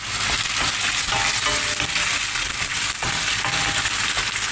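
Chicken pieces frying in hot oil with onion and garlic in a wok: a steady sizzle, with a wooden spatula stirring and scraping the pieces around the pan.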